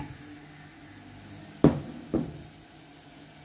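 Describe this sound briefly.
Sliced sausage pieces tipped from a glass bowl clatter into the empty plastic bowl of a hand-blender food chopper, loading it before mincing.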